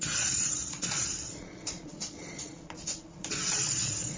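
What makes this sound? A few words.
RC car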